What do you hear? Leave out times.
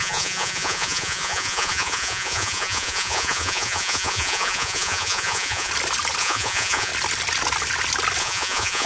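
Water running steadily from a Woodford hot-and-cold frost-free wall faucet with the hot side open, splashing over a hand and onto the ground below.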